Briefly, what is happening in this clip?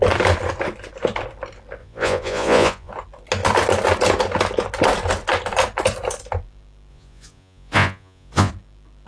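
Test leads and clip connectors being rummaged through and handled: two long spells of dense plastic-and-metal clattering.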